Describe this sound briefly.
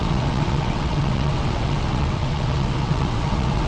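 Helicopter in steady flight: a loud, unchanging drone of engine and rotors with a strong low hum.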